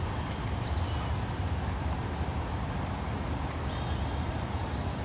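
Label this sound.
birds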